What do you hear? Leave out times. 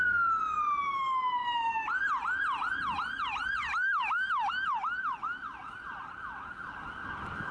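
Ambulance siren on emergency response. It starts as a slow wail rising and falling.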